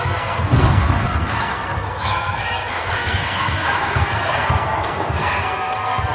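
Basketball dribbled on a hardwood gym floor, bouncing again and again, with voices from the crowd and players over it.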